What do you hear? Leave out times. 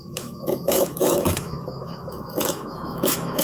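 Box cutter slicing through the tape of a cardboard parcel: a string of short scraping, ripping strokes.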